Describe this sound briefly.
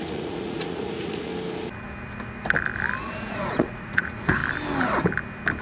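Cordless drill driving a screw into a rubber well nut to fasten a Scotty mount to a plastic kayak deck, in a series of short trigger pulses, the motor whirring up and slowing with each one.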